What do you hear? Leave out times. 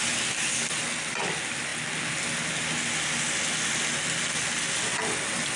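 Summer squash wedges sizzling as they fry in a nonstick pan.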